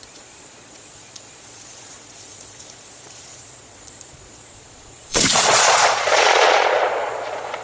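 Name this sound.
rifle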